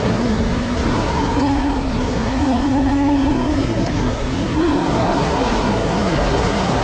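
Kawasaki ZX-10R inline-four sportbike engine accelerating under the rider, its pitch climbing slowly with a few short dips as it pulls, over heavy rushing wind noise.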